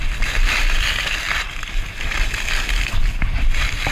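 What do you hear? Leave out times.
Skis scraping and carving over packed, chopped-up piste snow, a hiss that swells and fades with each turn, over a low rumble of wind on a chest-mounted action camera's microphone.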